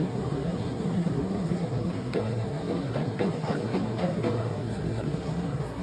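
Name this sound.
ambient noise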